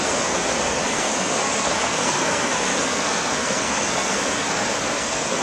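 Steady rushing wash of heavy ocean surf breaking along the beach, an even noise with no single crash standing out.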